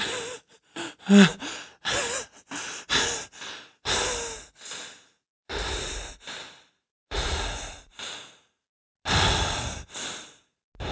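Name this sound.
breathing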